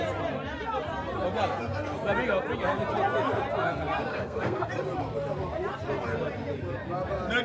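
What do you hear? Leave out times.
Speech only: several people talking over one another, crowd chatter.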